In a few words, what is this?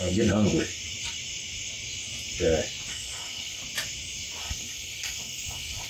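insects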